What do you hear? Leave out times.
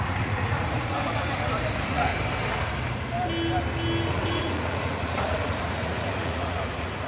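Outdoor street ambience.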